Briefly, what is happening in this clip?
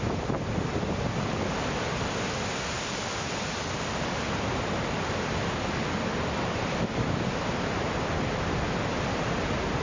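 Heavy storm surf breaking against rocky cliffs: a dense, steady wash of wave noise with no single crash standing out. Strong wind buffets the microphone.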